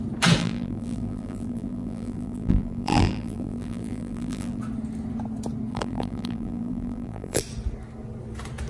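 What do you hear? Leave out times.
Knocks and clatter as a large oven-style air fryer is handled and its hinged glass front door swung open.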